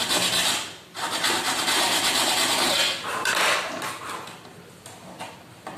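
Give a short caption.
A small file rasping back and forth in a hole in a hard plastic casing, smoothing the hole's rough edge.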